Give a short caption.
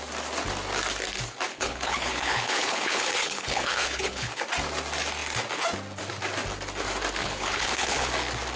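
Long latex modelling balloons being handled and twisted into pinch twists, with irregular squeaks and rubbing of the rubber.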